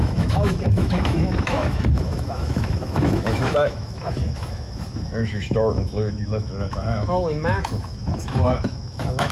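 A four-wheeler ATV being rolled off an enclosed trailer's ramp with its engine off: a couple of sharp knocks and thumps, the loudest about half a second and two seconds in. There is faint talk, and a steady high insect buzz runs underneath.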